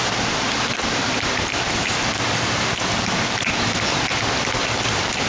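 Cat chewing and licking at a Twinkie sponge cake held in a hand: faint, irregular small mouth clicks and smacks, the sharpest about three and a half seconds in.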